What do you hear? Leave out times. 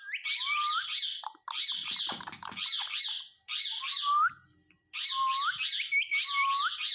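Indian ringneck parakeet screeching: repeated harsh squawks, many ending in a short rising whistle. After a pause with a few sharp clicks.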